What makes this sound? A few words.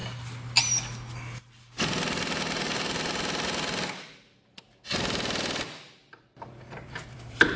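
air ratchet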